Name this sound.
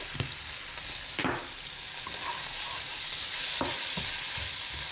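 frying pan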